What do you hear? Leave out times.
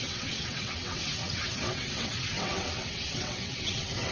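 Water spraying from a pull-down sink faucet's spray head onto a wet dog's coat in a stainless steel sink: a steady hiss of running water with a few brief dips.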